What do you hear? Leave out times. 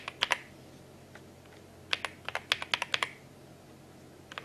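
Keystrokes on an INFIVERSE INFI75 mechanical keyboard.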